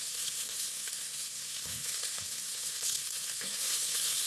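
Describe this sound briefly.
Cut carrots, asparagus and red onion sizzling in hot oil in a cast iron skillet, stirred at times with a wooden spoon. The sizzle grows louder late on.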